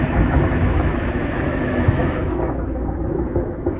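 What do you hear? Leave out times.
Kitchen tap running into a pan of cut vegetables in a stainless steel sink, with hands rubbing the pieces and a few light knocks against the pan.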